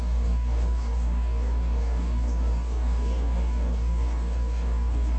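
A steady low hum with a ladder of fainter, higher steady tones above it, unchanging in level.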